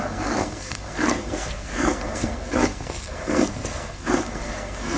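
A narrow roll of tape being unrolled and pressed down along the plastic film over a diamond painting canvas: a series of soft, irregular rasping peels and rubs.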